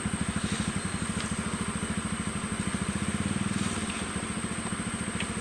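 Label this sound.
vehicle engine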